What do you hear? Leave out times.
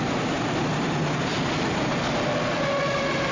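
Kintetsu 2000 series electric train standing at an underground platform, its onboard equipment giving a loud, steady running noise.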